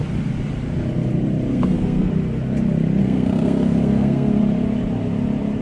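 A motor vehicle's engine passing close by, swelling to its loudest in the middle and then fading.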